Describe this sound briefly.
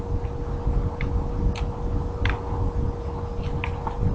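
Devil sticks being juggled: the two hand sticks tap the centre stick in irregular runs of light, sharp knocks, over a steady faint hum.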